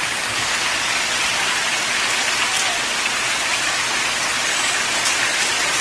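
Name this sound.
water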